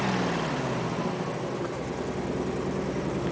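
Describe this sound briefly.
Chevrolet 350 small-block V8 in a GMC K5 Jimmy running.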